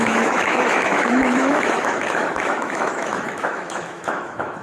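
Audience applauding in a hall, the clapping dying away over the last couple of seconds into a few scattered claps.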